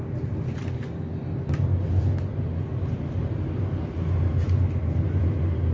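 Steady low background rumble that grows a little louder in the second half, with a few faint clicks as the phone is handled.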